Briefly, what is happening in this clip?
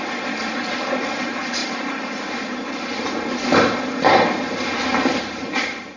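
Steady hum and hiss of a handheld camera's running sound, with a few sharp knocks.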